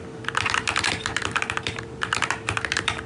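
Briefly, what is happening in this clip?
Typing on a GMMK Pro mechanical keyboard fitted with lubed Gateron Black Ink V2 linear switches, an aluminium plate and case, plate and PE foam.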